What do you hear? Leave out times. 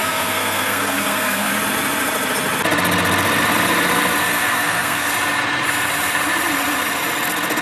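Metal lathe running while a cutting tool faces a spinning metal part of a hydraulic cylinder.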